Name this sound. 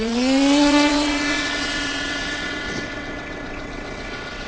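RC plane motor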